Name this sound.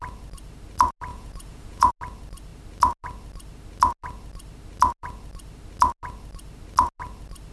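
water drop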